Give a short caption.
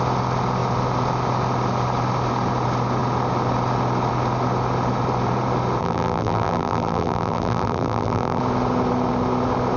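Piper PA-32 Cherokee Six's six-cylinder piston engine and propeller heard from inside the cabin, running steadily at low taxi power.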